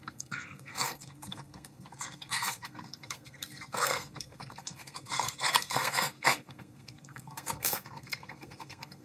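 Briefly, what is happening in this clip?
Close-miked eating of malatang noodles and a potato-coated Korean hot dog.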